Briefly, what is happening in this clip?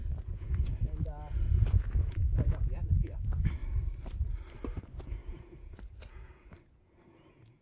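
Wind buffeting the microphone in uneven gusts, with faint voices behind it.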